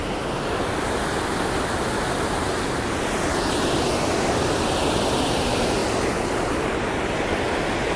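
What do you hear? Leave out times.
River water pouring over a low concrete dam and churning below it: a steady rush of falling water.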